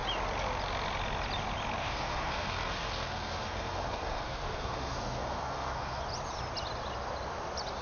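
Steady open-air background noise, an even hiss with a low rumble under it, with a few faint short high chirps scattered through it.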